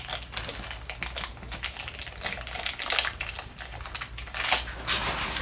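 Small plastic blind-bag wrapper crinkling and crackling as it is worked and torn open by hand: a faint, irregular run of crackles.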